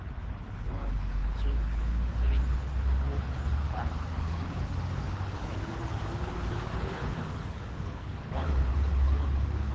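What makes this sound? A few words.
ambient rumble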